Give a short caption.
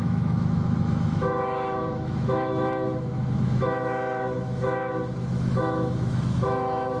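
Norfolk Southern freight train's diesel locomotives approaching and passing, their engine drone growing louder.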